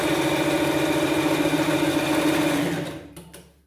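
Household sewing machine running steadily as it stitches a seam, then slowing and stopping near the end.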